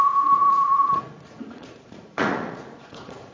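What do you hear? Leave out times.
A person whistling: a short high note.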